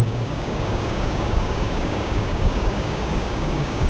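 Steady low rumbling noise with no voice or tune in it.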